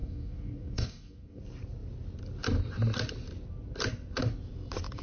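Suppressed Savage MKII FV-SR .22LR rifle firing one shot of subsonic SK Rifle Match about a second in: a short, sharp crack with no supersonic snap, metered at about 86 dB. It is followed by four sharper mechanical clacks as the bolt is worked.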